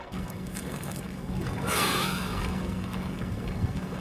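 Small lake waves lapping and washing against shoreline rocks, with a louder wash of water about two seconds in, over a steady low hum.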